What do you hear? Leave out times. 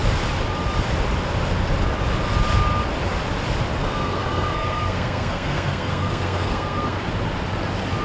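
Low rumble of passing boat engines with wind buffeting the microphone.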